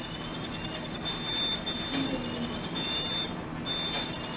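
High-pitched beep tone from a surgical energy generator, sounding in repeated pulses of about half a second while the probe is fired to shrink disc tissue during endoscopic spine surgery.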